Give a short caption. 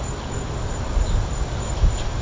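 A steady high-pitched trill of field insects in the grass, with faint rustling and a few soft knocks as a dog noses through tall grass.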